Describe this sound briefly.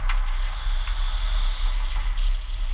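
Action-camera road noise: quiet riding noise with a few clicks.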